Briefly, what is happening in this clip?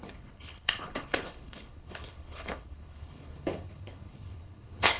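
A series of light knocks and clicks of camping cook gear handled on a tile floor: a plastic fuel bottle being capped and set down, and a tin-can spirit stove and its aluminium windshield being moved.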